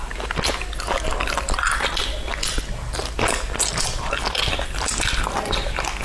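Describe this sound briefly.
Close-miked eating of a crunchy sesame-crusted pastry: bites and chewing with many sharp crackles of the crumbling crust throughout.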